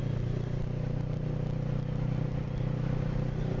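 Motorcycle engine running at a steady, even speed, heard from the rider's seat over a continuous rush of wind noise.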